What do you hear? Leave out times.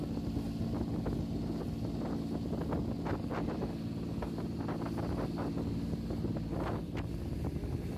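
Motorized outrigger boat under way: the engine drones steadily while water rushes and splashes along the hull.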